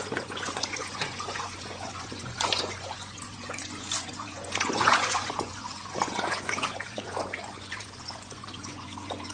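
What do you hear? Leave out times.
Water splashing and trickling in a tilapia tank as the fish thrash at the surface and a pipe pours water in, over a steady low hum.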